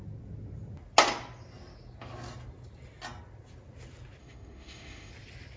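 One sharp, loud knock about half a second in, ringing on briefly, followed by two softer knocks and some rustling as things are handled over the tractor's engine bay, with a faint low hum underneath.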